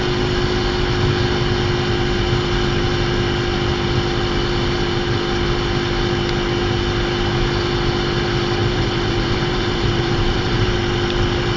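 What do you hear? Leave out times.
AJS Tempest Scrambler's single-cylinder engine running at a steady cruise over a low rumble of wind and road noise, its pitch creeping slightly higher over the half-minute.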